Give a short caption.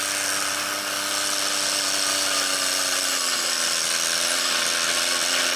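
John Deere 5045D tractor's three-cylinder diesel engine running under load as it pulls a disc plow.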